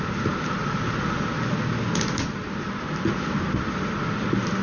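A taped cardboard parcel is handled and tipped over on a table, making a few short knocks and clicks about two seconds in and several more later. A steady background hum runs underneath.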